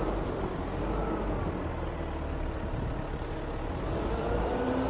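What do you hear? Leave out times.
LPG-fuelled engine of a 1992 Kalmar GC4,5-500 forklift running.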